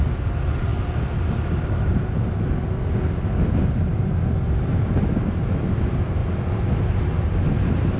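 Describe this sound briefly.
Motorbike ride heard from a helmet-mounted camera: a steady rush of wind buffeting the microphone, with the bike's engine running underneath.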